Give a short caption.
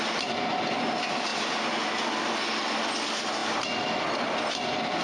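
Anyang 16 kJ CNC fully hydraulic die forging hammer striking hot steel in the die again and again while drop-forging diagonal plier blanks, the blows set in a loud, steady din of machine noise.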